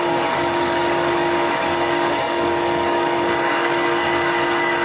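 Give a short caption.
CNC machining center drilling a metal plate: the spindle and drill cutting, with steady whining tones.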